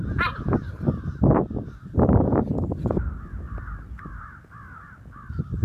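Airedale puppies barking in short, rough bursts as they play. The barking comes thick and fast at first, quietens for a couple of seconds, then starts up again near the end.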